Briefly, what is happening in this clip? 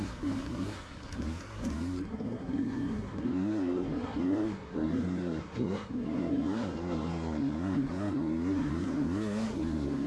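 Enduro motorcycle ridden off-road, its engine revving up and down continually with the throttle, with occasional knocks from the bike over rough ground.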